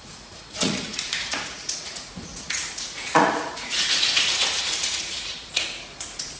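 Putty knife and gloved hands working in a plastic tub of glazing putty: a few faint knocks and scrapes, the loudest about three and a half seconds in, then about a second of scraping.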